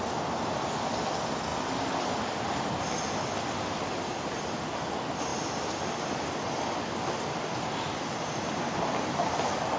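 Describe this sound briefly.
A tram running past on its steel rails over steady street noise.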